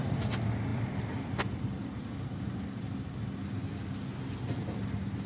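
Jeep Wrangler engine idling steadily, with a few light clicks near the start.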